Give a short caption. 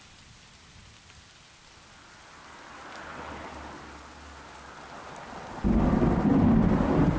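Steady rain with two long rolls of thunder.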